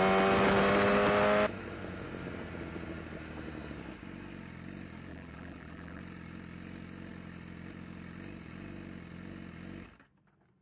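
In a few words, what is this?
motorcycle engine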